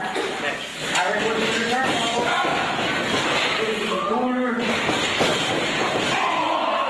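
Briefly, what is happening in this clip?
People's voices talking and shouting over a pro wrestling match, with thuds of bodies hitting the ring mat.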